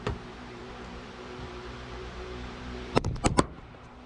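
Electric fan running steadily in a small room. A single light click comes about a quarter second in, then a quick cluster of sharp knocks and clatter a little after three seconds, as the camera is fumbled and nearly dropped.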